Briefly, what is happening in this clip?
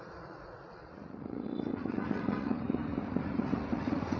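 Street traffic with container trucks and motorcycles.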